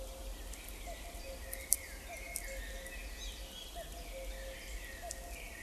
recorded with omni mics and electromagnetic antenna. cuckoo and sferics.